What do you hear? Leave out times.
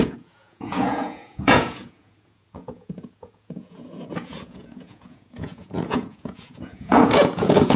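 Cardboard packaging handled and opened by hand: rustling, scraping and knocking of card in separate bursts.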